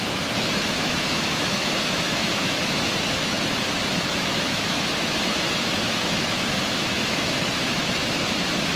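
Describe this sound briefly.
Water pouring over a concrete dam spillway and churning into white foam below: a loud, steady rush.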